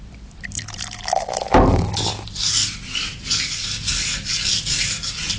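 Water dripping onto a whetstone, a single knock about one and a half seconds in, then a kitchen knife blade scraped back and forth on the wet stone, about three strokes a second, stopping shortly before the end.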